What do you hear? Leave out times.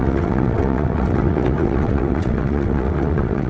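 Cab of an SNCF BB 67400-series diesel locomotive (BB 67580) running light: a steady diesel engine drone with a low hum and several steady tones, over the wheels running on the rails.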